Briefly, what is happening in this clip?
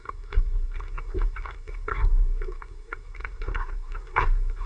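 Choppy water slapping and splashing against a plastic kayak hull, heard as irregular knocks over a low rumble.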